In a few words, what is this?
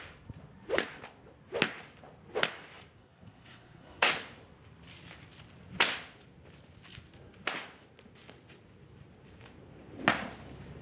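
cracks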